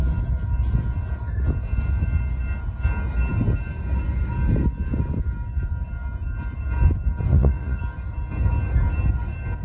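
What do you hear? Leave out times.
Freight cars of a manifest train rolling through a grade crossing.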